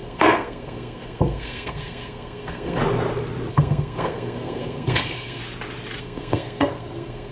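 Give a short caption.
Kitchen food-prep sounds: scattered knocks and clinks of a knife, dishes and a glass bowl, under a faint steady low hum.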